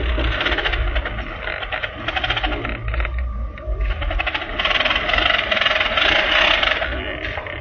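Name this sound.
RC car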